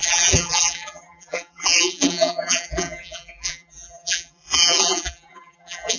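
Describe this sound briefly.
Cutlery clinking and scraping against a plate while eating, with a few sharp clinks that ring briefly.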